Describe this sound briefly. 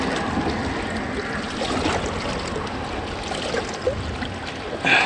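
Water washing and lapping against jetty rocks, with wind rumbling on the microphone.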